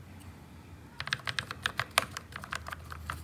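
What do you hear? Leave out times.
Fast typing on a GMMK Pro mechanical keyboard with lubed Akko Matcha switches and DSA-profile keycaps: a dense, even run of key clicks.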